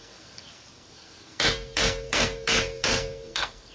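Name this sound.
hammer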